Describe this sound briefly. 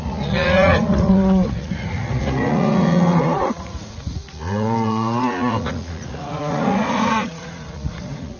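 A herd of cattle, cows with calves, mooing: many long calls overlapping and following one after another.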